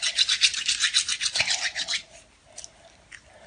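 Rapid, even scratching strokes, about ten a second, which stop about two seconds in; a few faint ticks follow.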